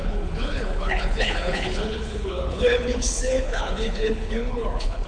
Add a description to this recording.
saturday night ambience sanderstr. neukölln berlin